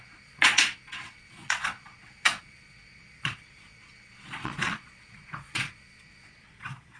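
Irregular clicks and knocks of a toy house's plastic roof and window frames being handled and pressed into place by hand, about a dozen sharp taps with short pauses between.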